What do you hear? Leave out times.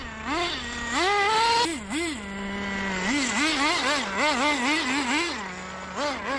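Small nitro engine of an HPI WR8 Nitro rally RC car revving.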